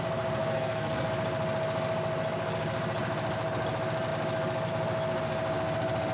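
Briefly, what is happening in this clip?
Engine of a small wooden fishing boat running steadily while under way, with a constant high hum through it.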